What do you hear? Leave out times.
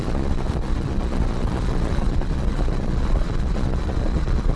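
Wind buffeting the microphone over the steady running of a motorcycle on the move, with a faint high steady whine.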